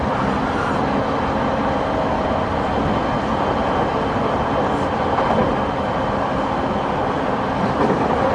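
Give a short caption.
Interior running noise of a JR 209 series electric train, heard in motor car 208-2204 at a steady speed: wheels-on-rail rumble with a steady motor and gear hum that holds its pitch.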